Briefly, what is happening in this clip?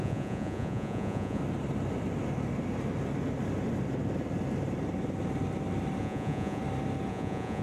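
Inside the cabin of a Squirrel 2 twin-engine helicopter in flight: a loud, steady drone of rotor and turbines.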